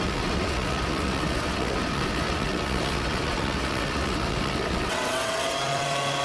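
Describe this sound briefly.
Motorised disinfectant sprayer running steadily at a loud, even level.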